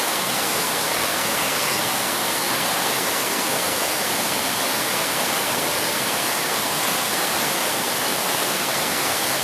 灰瑤子溪, Tamsui Dist., New Taipei City - Stream
Stream, Bird sounds
Zoom H2n MS+XY